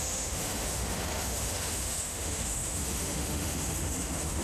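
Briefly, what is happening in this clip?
Freight train of autorack cars rolling past: steady rumble and rattle of steel wheels on the rails, with a thin high wheel squeal over it.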